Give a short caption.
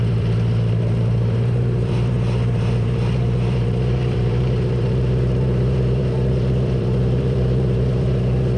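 Bulldozer's diesel engine running loud and steady at a constant speed.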